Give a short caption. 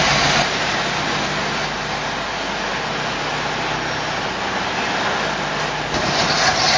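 LNER Class A4 Pacific three-cylinder steam locomotive drifting slowly into the platform with its train, a steady rumble of wheels and running gear.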